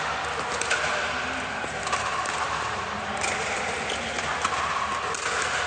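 Pickleball paddles striking a hard plastic ball: several sharp pops at irregular intervals over steady background noise.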